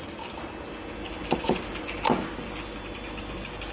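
A few sharp plastic clicks and knocks as a mains plug is pushed into a power inverter's socket, three in all, the last and loudest about two and a quarter seconds in.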